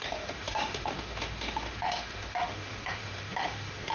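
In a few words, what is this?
spoon and bowl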